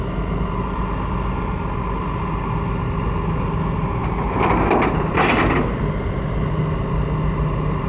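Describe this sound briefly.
A vehicle engine idling steadily.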